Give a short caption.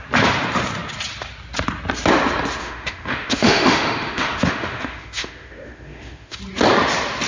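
Tennis balls being struck by racquets and bouncing on an indoor hard court.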